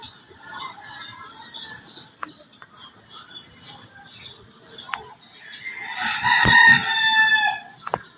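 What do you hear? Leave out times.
Birds calling.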